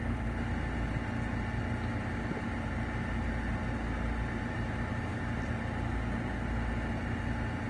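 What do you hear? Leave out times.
A steady low mechanical hum with a fainter hiss above it, even in level and unchanging.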